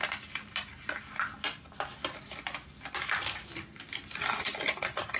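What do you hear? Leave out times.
Origami paper that was already folded into an earlier model being handled and creased by fingers on a wooden tabletop.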